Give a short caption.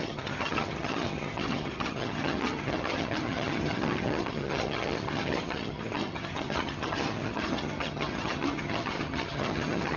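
Loaded pulpwood cars of a freight train rolling past at close range: a continuous clatter of steel wheels over the rail joints, with a few brief high-pitched wheel squeals.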